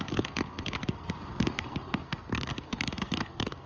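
Ground fountain firework spraying sparks and crackling, a rapid, irregular run of many small pops.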